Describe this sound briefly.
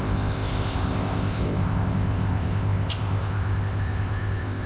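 Diesel engines of modern farm tractors running as they drive past close by one after another, a steady low drone throughout.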